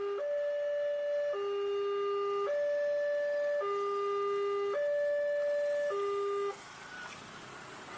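Railway level-crossing warning alarm sounding a two-tone hi-lo signal, switching between a low and a higher tone about once a second, then cutting off suddenly about six seconds in as the crossing reopens after the train. Motorcycle engines follow as traffic moves off across the tracks.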